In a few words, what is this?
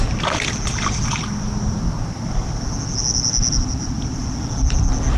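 insects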